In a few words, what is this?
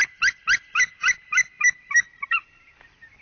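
eagle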